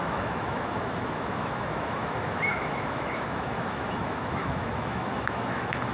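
Open-air ambience on a cricket field: a steady low noise with a faint short bird chirp about two and a half seconds in, then two sharp clicks about half a second apart near the end.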